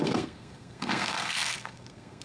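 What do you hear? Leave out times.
Plastic storage bins and supplies being handled and set down: a series of sharp plastic knocks and clunks, with rustling and scraping between them.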